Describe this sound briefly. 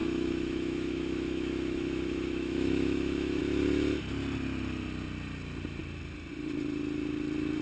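Ducati Monster 795's air-cooled L-twin engine running under way. Its pitch climbs several times and drops sharply each time, as the throttle is opened and closed or a gear is changed.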